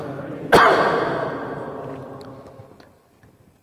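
One loud, sharp cough close to the microphone, under a second in, its echo fading over about a second.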